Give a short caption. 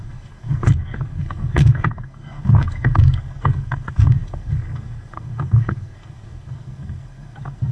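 Small boat rocking on open water.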